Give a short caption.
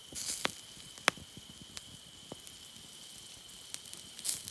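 Steak and peppers sizzling over a bed of campfire coals, faintly, with a few hissy flare-ups and about three sharp pops from the embers.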